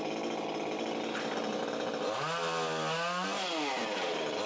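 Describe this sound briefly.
Stihl chainsaw running continuously at speed while cutting tree limbs.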